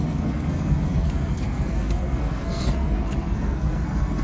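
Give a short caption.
Steady low rumble of a car's cabin with the engine running.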